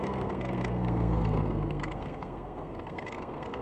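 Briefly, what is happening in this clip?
Mountain bike rolling on a concrete road, heard close up from the bike: steady tyre and wind noise with scattered rattles and clicks.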